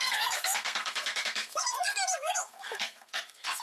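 Young children's high-pitched voices: wordless vocal sounds and unintelligible chatter, with a rising and falling exclamation about two seconds in.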